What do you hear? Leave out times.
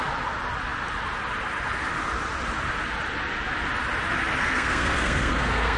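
Road traffic: cars passing on a busy multi-lane road, a steady hiss of tyre and engine noise that swells and fades several times as vehicles go by.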